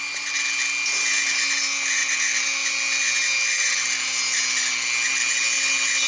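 Dremel rotary tool with a conical grinding stone running steadily as it grinds down a great horned owl's talon.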